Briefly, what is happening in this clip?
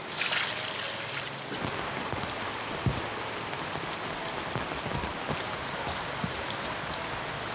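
Steady rain hissing.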